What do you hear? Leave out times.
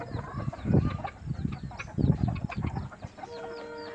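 Backyard chickens clucking and calling.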